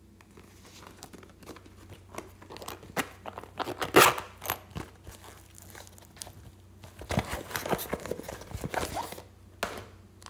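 Handling a glossy vinyl zip purse: a run of rasping strokes about three seconds in as its zipper is pulled open, then crinkling and rustling a few seconds later as items are taken out of it.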